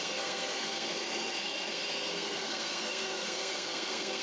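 Electric meat grinder running steadily with a whirring motor whine as beef mince is pushed through its fine plate for a second grind.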